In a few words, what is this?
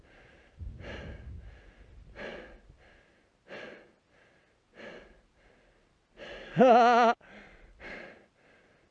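breathing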